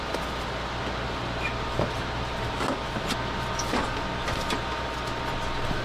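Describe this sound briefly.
Scattered light knocks and clicks of an aluminium heat exchanger being worked down into the car's front end against the plastic shroud and mounts.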